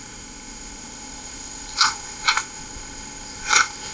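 Three separate clicks of computer keys: one about two seconds in, another half a second later, and a third near the end, over a faint steady hum.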